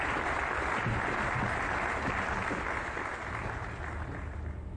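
Large outdoor audience applauding, the clapping thinning out and dying away about four and a half seconds in.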